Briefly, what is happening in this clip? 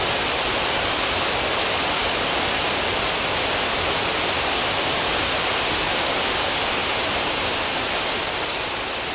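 Steady rushing hiss of a wide curtain waterfall, with many thin streams pouring down a rock face into a pool.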